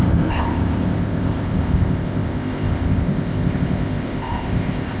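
Steady low rumble of open-air ambience with wind on the microphone, and two faint brief high tones, one near the start and one near the end.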